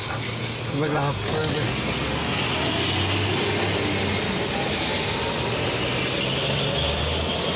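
Car running inside the cabin while it creeps forward in a queue: a steady low engine hum under road noise, with a short knock about a second in.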